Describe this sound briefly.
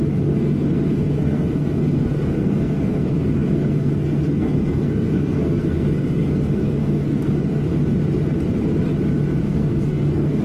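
Cabin noise inside a Boeing 737-800 taxiing at low speed, its CFM56-7B turbofans at idle: a steady low drone with a constant low hum running through it.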